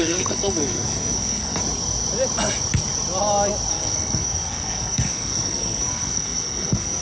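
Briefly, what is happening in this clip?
Jokgu ball being kicked in a rally.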